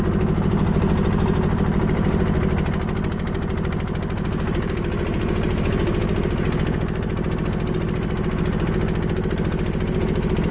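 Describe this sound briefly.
Small vintage tractor's engine running under way, with a steady, rapid, even beat.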